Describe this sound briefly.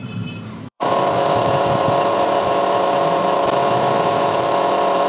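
Airbrush spraying paint.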